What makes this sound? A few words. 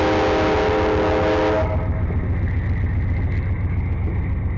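train horn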